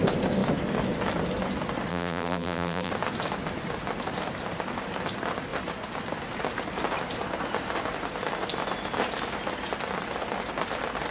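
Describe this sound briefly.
Steady rain during a thunderstorm.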